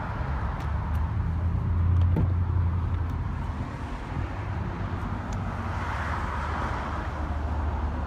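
Driver's door of a Rolls-Royce Ghost being unlatched and opened, with a single sharp latch click about two seconds in, over a steady low outdoor rumble.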